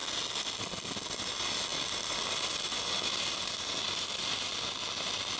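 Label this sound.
welding arc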